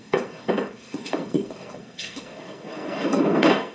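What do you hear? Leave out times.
A dog's food bowl knocked and pushed about on a wooden floor: a string of clanks and knocks.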